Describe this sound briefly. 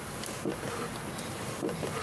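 Slime tire sealant being hand-pumped through a hose into a golf cart tire's valve stem.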